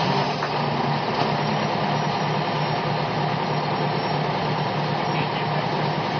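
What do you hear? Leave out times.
Well-servicing pulling unit's engine running steadily while 2-7/8" tubing is laid down.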